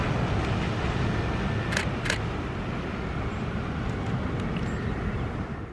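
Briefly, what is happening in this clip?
Airbus A330neo's Rolls-Royce Trent 7000 turbofans on landing approach: a steady jet roar as the airliner passes close by.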